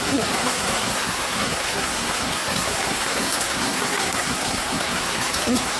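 Water poured from a plastic bottle into an aluminium camping pot of rice, with a steady patter of rain behind it.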